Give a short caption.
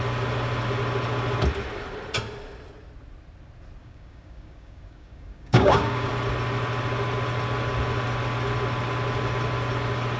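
Tool post grinder and metal lathe running with a steady hum while grinding a tungsten carbide cutter with a stone wheel.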